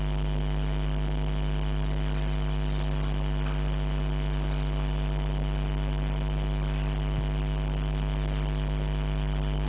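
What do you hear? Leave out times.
Steady electrical mains hum, a low constant drone with a ladder of even overtones above it, unchanging throughout.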